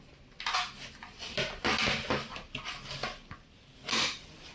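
Plastic plug-in charger and its cable being handled and set against a wooden tabletop: a string of light clicks, knocks and rustles, with one sharper knock about four seconds in.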